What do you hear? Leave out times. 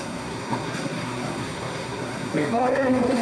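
Low steady background noise.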